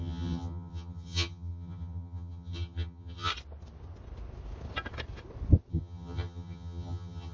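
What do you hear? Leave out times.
Scattered light clicks and taps of a steel leaf spring being scribed and handled.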